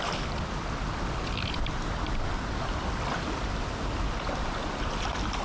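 Shallow stony river flowing with a steady rush, while a hooked trout thrashes and splashes at the surface right at the start, followed by a few faint ticks.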